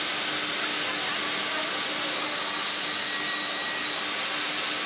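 Log-resawing band saw running, a steady loud whir of the blade and its motor, with a constant low hum.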